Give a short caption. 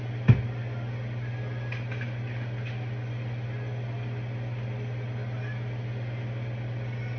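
Steady low hum of a kitchen range-hood fan. Over it come a few knocks as seasoning shakers and bottles are handled and set down.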